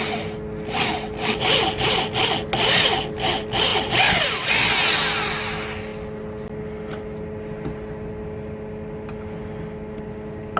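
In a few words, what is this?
electric drill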